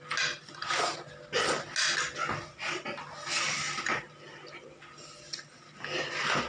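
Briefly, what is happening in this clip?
Spoon tapping and scraping on a plate while eating, in irregular short clicks and scrapes.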